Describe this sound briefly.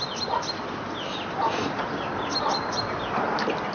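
Domestic chickens clucking, with small birds chirping high over them.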